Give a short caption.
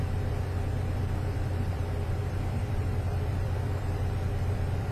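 A steady low hum, level and unchanging, with no distinct events over it.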